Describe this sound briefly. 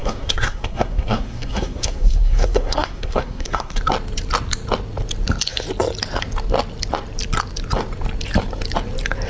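Close-miked eating of sea snails in a spicy sauce: sucking the meat out of the shells and chewing, with a dense run of small sharp clicks and crunchy bites.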